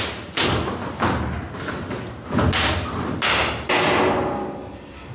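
Hard-soled footsteps, several people walking, about eight heavy steps at an uneven walking pace, each ringing on in an echoing bare room.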